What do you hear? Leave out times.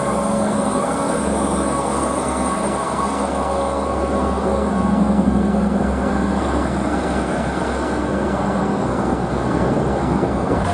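Diesel multiple-unit trains running in a station. First comes the underfloor diesel engine of a Northern Class 158 as it pulls away.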